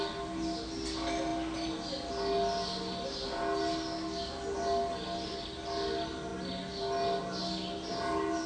warm and light summer morning. church bells sound changing with the wind.